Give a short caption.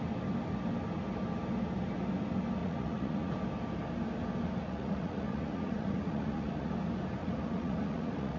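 Steady hum of a CO2 laser cutter's running support equipment, its water chiller and air compressor: a low drone with a faint high whine over a hiss.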